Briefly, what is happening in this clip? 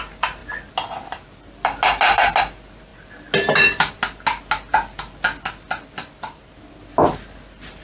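Small glass jars and a glass bowl clinking and tapping as pieces of blanched porcini are packed into a jar by hand: a string of sharp clicks.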